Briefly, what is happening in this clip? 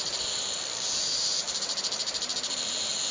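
A chorus of insects buzzing steadily at a high pitch, wavering in strength, over a steady low rushing noise.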